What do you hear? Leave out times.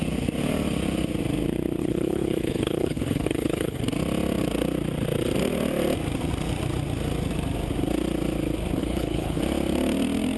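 Motocross dirt bike engine revving up and falling back again and again as it is ridden around a dirt track, heard from the rider's helmet camera.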